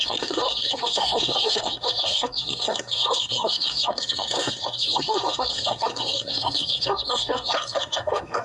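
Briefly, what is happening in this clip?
A flock of young chicks peeping constantly in rapid, high-pitched calls.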